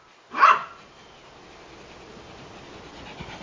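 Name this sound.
dog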